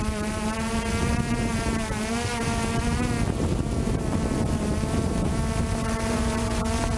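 A hovering drone's motors and propellers buzzing steadily, with a pitch that wavers as the motors adjust, and wind noise on the microphone.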